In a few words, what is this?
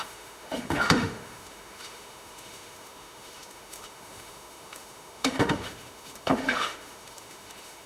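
stirring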